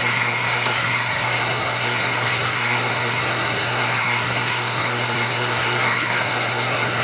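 Electric heat gun blowing steadily: a constant rush of hot air over a steady motor hum.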